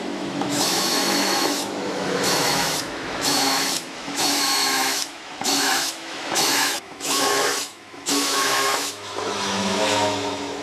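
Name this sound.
nail gun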